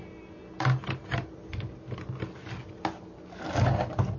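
Thin clear plastic sheet crinkling and crackling in a few irregular sharp clicks as it is peeled away from a sticky jelly slime casting, with a longer rustle near the end.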